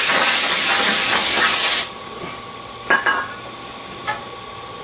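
Aerosol spray can spraying in one long, steady hiss that cuts off sharply about two seconds in. A few light knocks follow.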